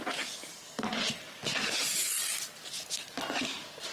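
A ribbon being pulled loose and untied from a cardboard gift box: several short rustles and scrapes of ribbon sliding over card, about a second in, around two seconds in, and again near the end.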